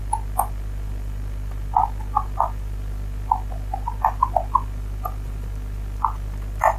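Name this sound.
keyboard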